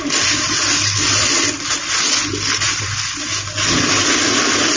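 Plastic bags crinkling and rustling as groceries are handled and unwrapped by hand.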